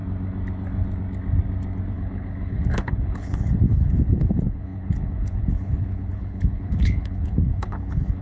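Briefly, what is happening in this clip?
Mussel shells clicking and cracking as they are pried open and picked apart by hand, over a steady low rumble.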